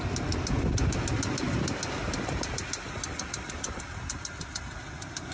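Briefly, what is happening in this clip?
Range Rover Sport's 4.4-litre V8 idling.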